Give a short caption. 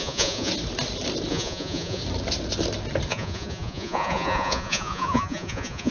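Many Rottweiler puppies' paws pattering, and their claws clicking, on a hard floor as the litter runs.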